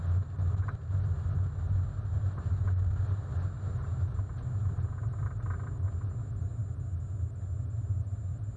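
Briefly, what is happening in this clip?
1998 Hyundai Coupé's 1.6-litre 16-valve engine running as the car drives, a steady low rumble throughout.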